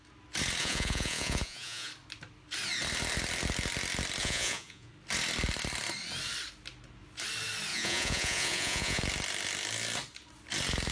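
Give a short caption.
Makita XDT13 18V brushless cordless impact driver driving 7 cm screws into a wooden beam.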